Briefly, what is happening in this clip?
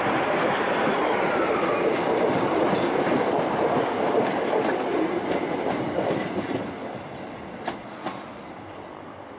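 A GWR High Speed Train runs over curved pointwork, its wheels clattering over rail joints.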